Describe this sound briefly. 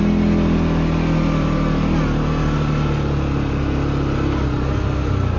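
CFMoto 450L ATV engine running steadily while riding.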